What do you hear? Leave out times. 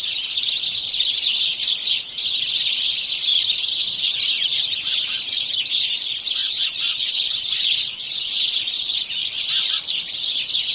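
A dense, continuous chorus of many house sparrows chirping at once, a flock chattering together with no pause.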